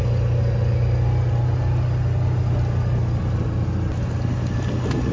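Side-by-side utility vehicle's engine running steadily under way, heard from the seat as a loud, even low drone.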